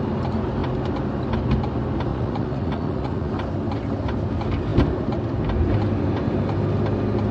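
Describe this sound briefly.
Road and engine noise inside a car's cabin while cruising on a highway, steady throughout.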